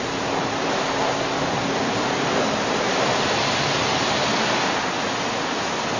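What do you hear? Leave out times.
Aquarama rollover car wash machine at work: spinning brushes scrubbing a car under spraying water, a steady rushing noise.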